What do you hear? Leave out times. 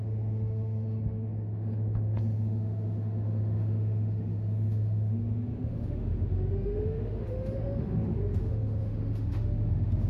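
Scania K230UB bus's 9-litre diesel engine and drivetrain heard from inside the cabin. It runs with a steady low hum.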